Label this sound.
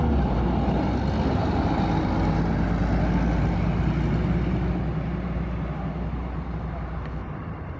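bus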